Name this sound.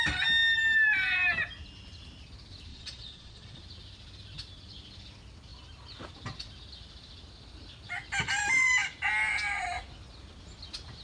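rooster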